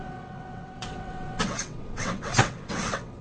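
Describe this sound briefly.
Homemade wire-cutting machine cycling at its fastest speed.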